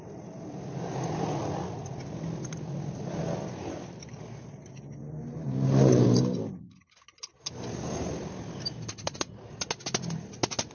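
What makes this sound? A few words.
vehicle engine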